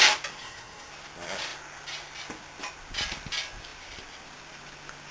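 Handling noises: two brief scrapes at the start, then light metal clinks and a few dull knocks in the middle, over a faint steady hum.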